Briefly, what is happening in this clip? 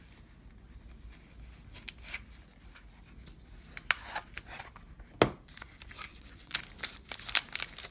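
Paper and cardboard packaging handled by hand.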